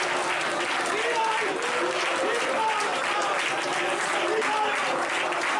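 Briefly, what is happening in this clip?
A small congregation clapping steadily while many voices pray and call out aloud at the same time, a continuous overlapping din with no single voice leading.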